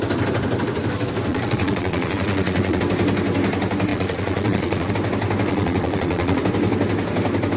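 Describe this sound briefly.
Motor-driven chaff cutter chopping green fodder: the blades make a rapid, steady chatter over a constant motor hum.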